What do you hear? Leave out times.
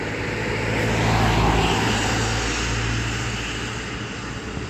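A Class 66 diesel locomotive with its two-stroke V12 EMD engine, running light and approaching. Its engine rumble swells and fades several times.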